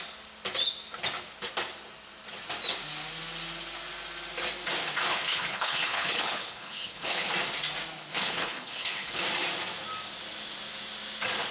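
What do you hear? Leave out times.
Hidro-mak rear-loader garbage truck on a Ford Trucks chassis working its bin lifter.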